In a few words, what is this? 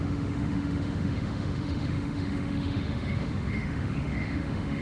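outdoor ambience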